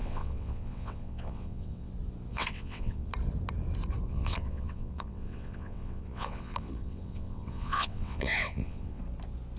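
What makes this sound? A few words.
boat engine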